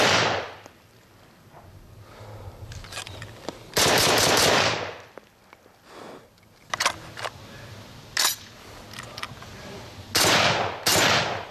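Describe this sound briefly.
SKS-45 semi-automatic rifle (7.62×39 mm) firing.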